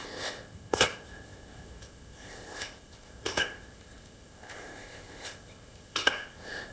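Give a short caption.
Scattered sharp knocks and clicks of tools and wood being handled on a workbench, with short scraping stretches in between as hide-glue squeeze-out is cleaned up around a glued-on block.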